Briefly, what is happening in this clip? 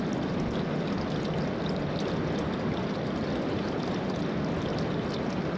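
Mountain creek running steadily, a continuous rushing of flowing water.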